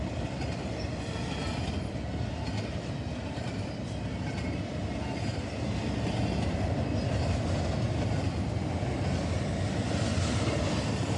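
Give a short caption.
Double-stack intermodal container train passing at close range: the steady rumble of steel wheels rolling on the rails.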